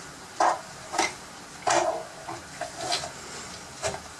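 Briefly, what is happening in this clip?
Hard plastic parts of a Bruder toy bulldozer's chassis clicking and knocking as they are handled and its snap clips are pried open.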